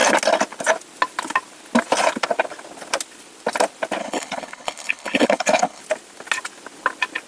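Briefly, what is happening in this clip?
Irregular footsteps with scattered small knocks and rustles.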